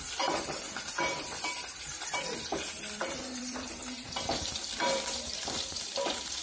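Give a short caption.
Wooden spatula stirring and scraping in an aluminium pot of curry leaves, shallots, garlic and ginger frying in oil.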